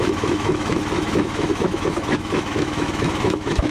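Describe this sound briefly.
Homemade jaw crusher running under a small engine, its swinging jaw working in a fast, even rhythm as it grinds and cracks chunks of concrete between the jaw plates, with an occasional sharper crack.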